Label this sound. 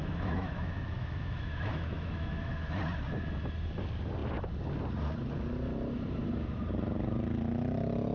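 motorcycle engine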